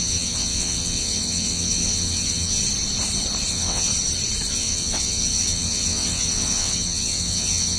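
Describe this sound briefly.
A steady chorus of crickets, a continuous high-pitched trill, with a few faint soft knocks from vegetables being handled on a wooden chopping board.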